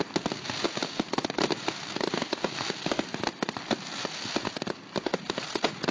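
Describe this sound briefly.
Fireworks display: a dense, continuous barrage of aerial shell bursts, bangs following one another rapidly with no pauses.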